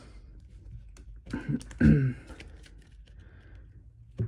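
Pokémon trading cards being gathered and stacked by hand on a tabletop: light clicks and rustles, with a short mumbled voice sound about two seconds in and a sharper tap near the end.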